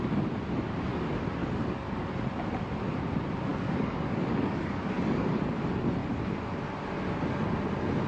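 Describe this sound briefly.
Steady road noise of a car driving: tyre rumble mixed with wind noise.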